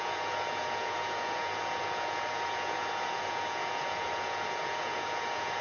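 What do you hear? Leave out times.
Steady white noise for relaxation and sleep.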